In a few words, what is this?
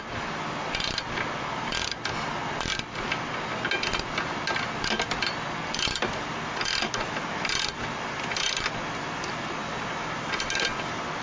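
ratchet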